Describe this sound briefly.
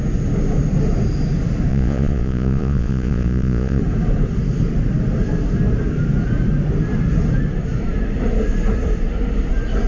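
Seoul Metro Line 2 subway train running, a steady low rumble heard from inside the car.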